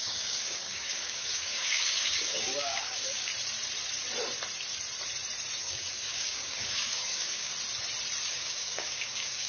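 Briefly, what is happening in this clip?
Marinated fish pieces sizzling in hot oil in a karahi, a steady high hiss as the pieces fry.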